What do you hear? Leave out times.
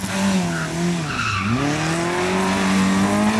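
Rally car's petrol engine revving hard and dropping off again and again as the car is flung through a tight slalom.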